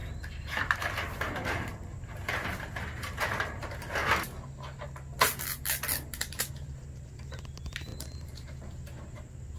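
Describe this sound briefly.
L.O.L. Surprise Hair Goals doll packaging being peeled and torn open by hand: irregular plastic crinkles, rustles and small clicks and taps, with a steady low hum underneath.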